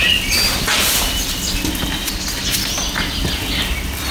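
A few short, high bird chirps over a quiet outdoor background, with one brief scuff about a second in.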